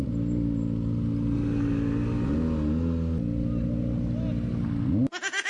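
Kawasaki sportbike engine revved and held at high rpm through the exhaust, with a brief dip and climb in pitch about two and a half seconds in; it cuts off suddenly near the end, giving way to laughter.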